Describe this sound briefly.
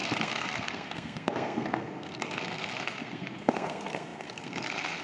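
Fireworks and firecrackers going off across a city: a dense, unbroken run of bangs, pops and crackles with no pause.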